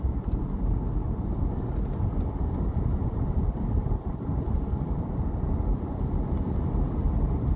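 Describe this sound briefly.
Steady low rumble of a moving car, with engine, tyre and wind noise heard from inside the vehicle as it drives along a road.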